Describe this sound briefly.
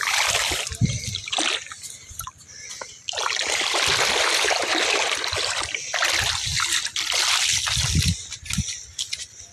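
Wet nylon gill net being pulled and dragged over wet sand and through shallow water.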